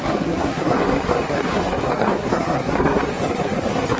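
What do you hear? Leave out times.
John Deere 8570 tractor's six-cylinder turbo diesel running steadily.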